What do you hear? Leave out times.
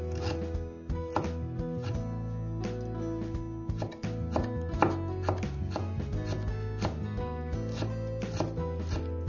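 Chef's knife slicing and mincing fresh ginger on a wooden chopping board: a long run of sharp knife strikes on the board, irregular in spacing.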